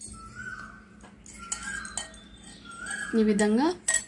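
A few faint clinks of a steel bowl and spoon being handled, over a steady low hum and a few short, high chirp-like tones. A loud voice comes in near the end.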